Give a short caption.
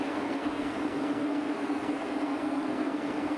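Boston MBTA Red Line subway train in an underground station, running with a steady electrical hum under rail noise.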